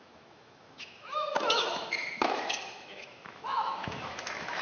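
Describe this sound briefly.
Tennis ball bounced a few times on the court before a serve, faint.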